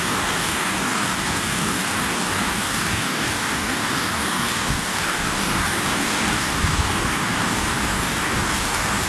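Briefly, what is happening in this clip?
Heavy rain falling steadily, a continuous even hiss.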